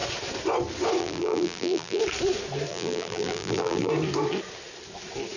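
Domestic pigeons cooing, a run of short, low notes repeated several times a second that fades out near the end.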